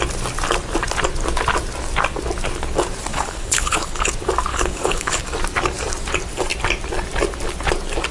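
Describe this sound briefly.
Close-miked biting and chewing of a whole braised pig's trotter (jokbal): wet, sticky mouth sounds with many small clicks.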